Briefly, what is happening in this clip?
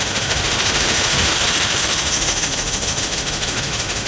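NightFury 23iV flapping-wing ornithopter in flight: its brushless motor and gear drive whir with a steady mechanical buzz as the wings beat.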